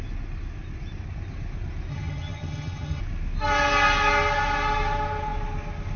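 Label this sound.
locomotive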